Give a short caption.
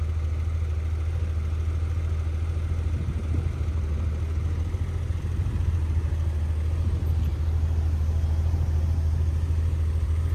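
Porsche 993 Carrera 4 Cabriolet with its power soft top in operation: a steady low hum from the car and top mechanism.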